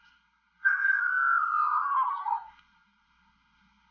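A person whistling one long falling note, a descending whistle of about two seconds starting about a second in.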